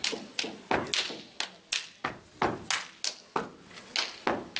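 Step dancing: a string of sharp hand claps and slaps against the body mixed with foot stomps, about three or four strikes a second in an uneven, rhythmic pattern.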